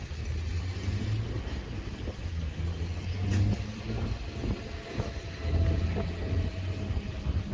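Copenhagen S-train electric multiple unit running past at close range: a steady low rumble of wheels on the rails that swells twice, with one sharp click about three and a half seconds in.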